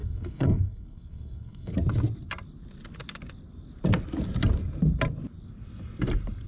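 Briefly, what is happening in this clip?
Irregular knocks, bumps and scrapes against a kayak as a freshly caught bass is handled and measured.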